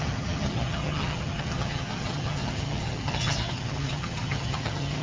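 Busy street noise: a steady low rumble of idling vehicle engines and traffic, with faint voices in the background.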